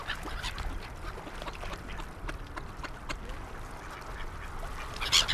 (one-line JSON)
{"title": "Lodmoor, Weymouth, Dorset, UK - feeding the birds", "date": "2013-01-13 15:14:00", "latitude": "50.63", "longitude": "-2.44", "altitude": "1", "timezone": "Europe/London"}